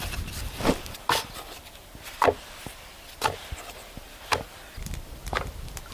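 A blade chopping on wood: six sharp strokes about a second apart, the loudest a little past halfway.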